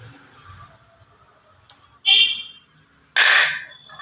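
Marbles rolling and clattering down a carved wooden wavy slope track, heard as three loud bursts of rattling noise in the last second and a half. A short click with a brief ring comes just before, near the middle.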